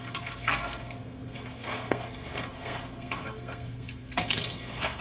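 Light clicks and clatter of small hard objects being handled by hand, with a louder rattle about four and a half seconds in, over a steady low hum.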